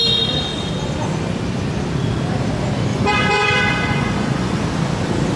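Two short, steady-pitched horn toots, one just after the start and a louder one about three seconds in, over a faint low background rumble.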